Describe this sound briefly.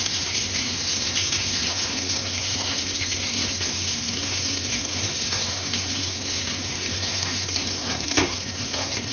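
Pork belly deep-frying in oil in a stainless steel skillet: a dense, steady sizzle and crackle of bubbling oil, with a few sharper pops scattered through. A steady low hum runs underneath.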